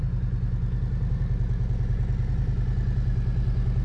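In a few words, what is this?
motorcycle engine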